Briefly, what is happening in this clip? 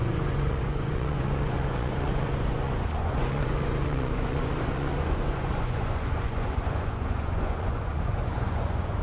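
Modenas GT128 motorcycle engine running under way in traffic, with road and wind noise. The engine note steps up and down a few times as the throttle changes.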